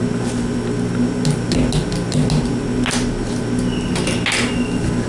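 A few short, light plastic clicks and taps from a measuring spoon and a plastic blender jar being handled, about four spread over the seconds, over a faint steady hum.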